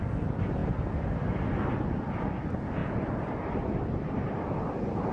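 A Canadair CT-114 Tutor's single turbojet engine, heard as a steady rushing rumble as the jet flies past overhead. Wind buffets the microphone throughout.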